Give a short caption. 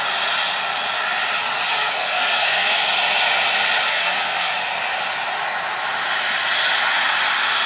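Jet engines of a Boeing 737 freighter running at low thrust as it taxis, a steady whine and rush that grows gradually louder as the aircraft comes closer.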